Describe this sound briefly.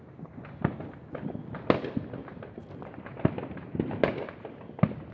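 Fireworks exploding.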